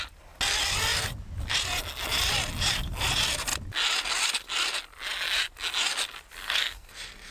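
Hand-held whisk beating butter and sugar together in a steel bowl: gritty scraping strokes of about a second each, broken by short pauses, as the sugar grinds through the butter during creaming.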